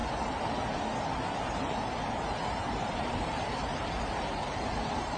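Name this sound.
floodwater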